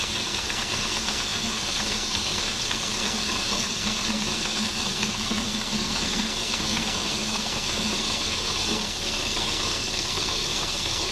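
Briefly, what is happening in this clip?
Metalworking lathe running steadily while a turning tool faces a spinning aluminium workpiece, a continuous hiss of the cut over the hum of the machine.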